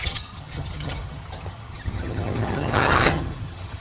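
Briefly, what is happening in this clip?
Metal bar gate being shut and padlocked: sharp metallic clicks and rattles.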